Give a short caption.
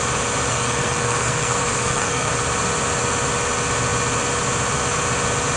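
Steady electrical hum and hiss with a few faint constant tones and no sound from the scene itself: the noise floor of a transferred silent home movie.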